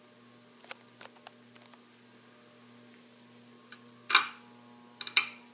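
Alaska 52" ceiling fan's motor humming faintly and steadily as the blades turn, with sharp clicks about four seconds in and again a second later.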